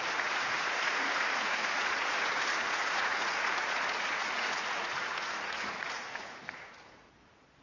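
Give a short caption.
Concert-hall audience applauding.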